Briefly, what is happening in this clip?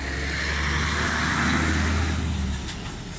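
Road traffic.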